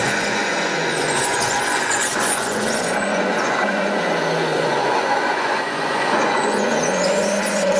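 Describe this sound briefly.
Radio-controlled scale Komatsu bulldozer's electric drive motors and gearboxes whining as it tracks along pushing earth with its blade.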